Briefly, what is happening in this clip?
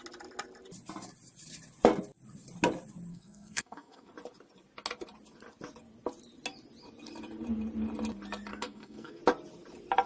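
Irregular clicks, knocks and scrapes of a rice cooker being reassembled by hand: its aluminium heating plate and white plastic body bump and rub together, and a screwdriver works at screws in the plastic housing.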